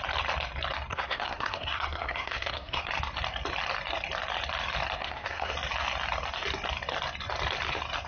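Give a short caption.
Steady, dense patter of water, many small splashes and drips at once, with a low wind rumble on the microphone.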